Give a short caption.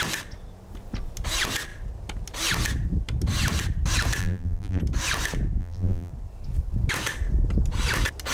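Ryobi cordless battery brad nailer firing nails into pine door boards, a dozen or more short whirring shots at irregular intervals, sometimes two in quick succession.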